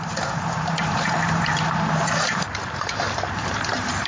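Scattered plastic clicks, rustling and scraping as an ignition coil rail and its wiring harness are worked by hand in under the engine's intake pipes. A steady low hum underneath stops about two and a half seconds in.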